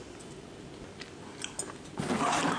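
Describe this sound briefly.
Soft scraping and crunching of a sticky sesame-seed mixture pushed from a pan into a plastic-wrapped glass dish with a silicone spatula.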